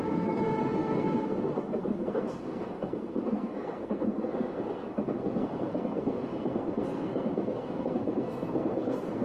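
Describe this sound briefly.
Freight train of tank wagons rolling past over a level crossing: a steady rumble of wheels on rail with repeated clickety-clack from the rail joints.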